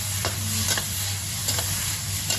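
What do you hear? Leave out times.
Chopped tomatoes, onions and garlic sizzling in hot oil in a stainless steel wok, with a spatula scraping and clacking against the pan in sharp, irregular clicks as they are stirred.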